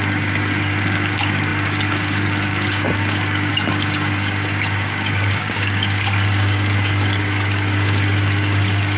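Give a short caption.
Aquarium air pump humming steadily while the airstone bubbles in the tank.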